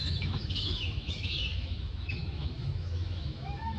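High-pitched chirping animal calls in quick succession over the first two seconds, a short sharp chirp a little after, then softer arched calls near the end.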